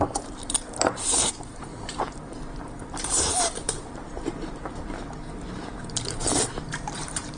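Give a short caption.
Close-up eating sounds: zhajiangmian noodles being slurped and chewed, with chopsticks clicking against the skillet and dishes. There are a handful of louder slurps spread through, over a low steady hum.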